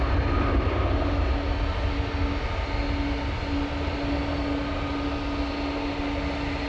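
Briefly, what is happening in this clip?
Jet airliner engines running.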